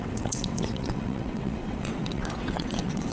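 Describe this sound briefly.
Close-miked chewing of a chocolate-covered candy bar.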